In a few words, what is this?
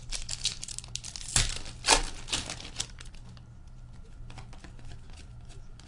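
card pack wrapper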